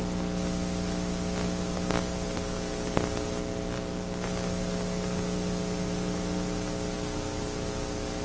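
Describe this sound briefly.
Steady electrical hum with static hiss, several steady tones layered together, broken only by a few faint clicks.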